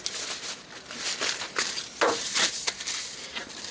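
Dry reed stems being laid into a wooden press: light rustling and scattered clicks of reed against reed and wood, with one sharp knock a little over two seconds in.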